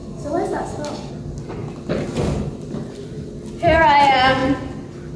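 Voices speaking, with a louder high-pitched exclamation about three and a half seconds in and another short one near the end.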